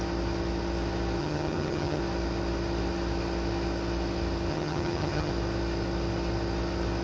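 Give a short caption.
Steady electrical hum with a layer of hiss, unchanging throughout.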